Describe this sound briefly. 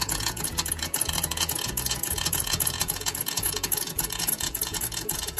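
Märklin 4137 live-steam toy engine running fast with a steady, rapid mechanical ticking rattle.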